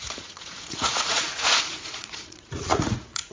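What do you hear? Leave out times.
Tissue paper crinkling and rustling in several bursts as a bath bomb is unwrapped and laid on it.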